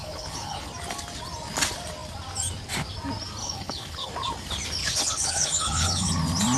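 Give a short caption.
Birds chirping in the early-morning farmyard, with small clicks from the mule's bridle and bit being fitted.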